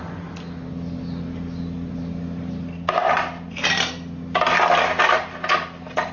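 Kitchenware being handled: several short clatters and clinks of glass, cup or utensils, starting about halfway through, over a steady low hum.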